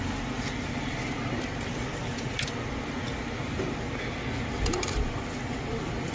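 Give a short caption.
Steady low background rumble.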